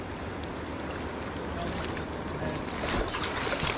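River current running over a shallow gravel bed, with splashing building from about three seconds in as a hooked coho salmon thrashes at the surface near the landing net.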